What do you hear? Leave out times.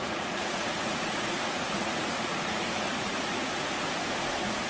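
Small waterfall splashing over rocks into a pool: a steady rush of falling water.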